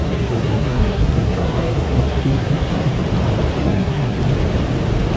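Steady rushing noise of a rocky river running over stones, with a low rumble that stays even throughout.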